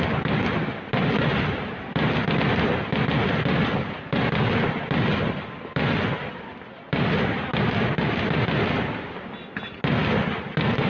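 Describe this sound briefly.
Fireworks display (vedikettu).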